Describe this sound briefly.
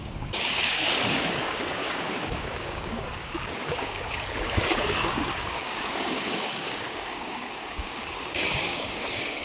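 Small ocean waves washing into a narrow rocky inlet, swirling over rocks and sand and draining back.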